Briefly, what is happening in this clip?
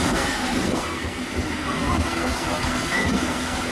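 Beach wind rumbling on the microphone over the wash of small waves, a steady noise with irregular low buffeting.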